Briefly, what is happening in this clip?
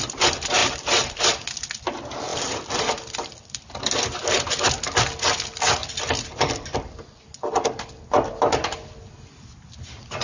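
Hand scraper scraping zebra mussels off the underside of a pontoon boat's tube: repeated rasping strokes of the blade against crusted shells, in irregular runs with short pauses.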